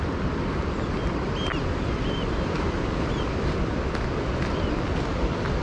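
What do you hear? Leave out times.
Wind buffeting the microphone in a steady low rumble.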